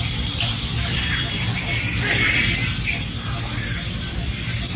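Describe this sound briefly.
Small birds chirping.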